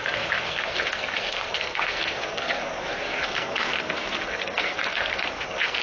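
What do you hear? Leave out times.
White-tailed deer walking over dry leaf litter and sand.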